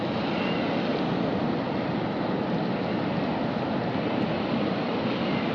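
Steady rush of river water pouring over a dam's spillway.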